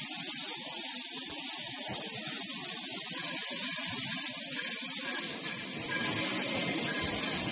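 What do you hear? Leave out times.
Steady hiss of an automatic ring-seam welding machine welding rosette rings onto steel scaffolding standards.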